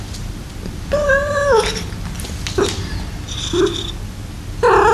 Sound effects > Animals
Cat purring and walking on parquet flooring. Gata ronroneando y caminado por encima de parquet.
purr, pet